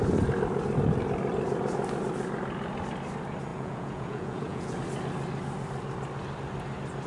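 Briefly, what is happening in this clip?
Diesel locomotive engine working hard, heard while still out of sight.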